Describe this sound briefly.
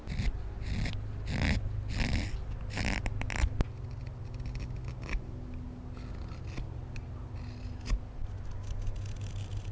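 Morakniv carving knife slicing thin shavings from hand-held wood.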